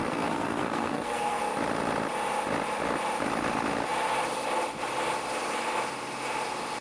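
Power sander running steadily against bare sheet steel, taking the high points off a panel being straightened. It stops abruptly near the end.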